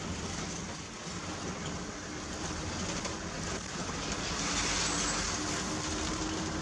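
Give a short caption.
Mitsubishi Fuso truck's diesel engine and road noise heard from inside the cab while driving.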